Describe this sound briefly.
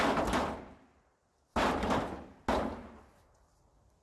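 Old boards and sheet-iron roofing of a derelict wooden shelter being wrenched loose and handled.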